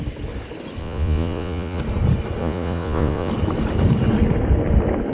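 Mountain bike rolling fast down a dirt trail: wind on the microphone and tyre rumble, with the bike rattling over bumps. The noise grows louder about a second in as speed picks up, and there is a sharp knock near the end.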